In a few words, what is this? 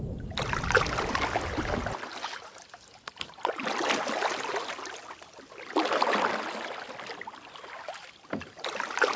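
water waves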